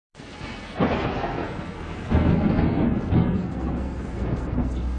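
Thunder rumbling, with two heavier crashes about one and two seconds in, then dying down to a steady low rumble.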